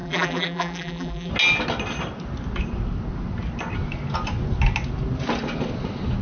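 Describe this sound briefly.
A few light clicks and knocks.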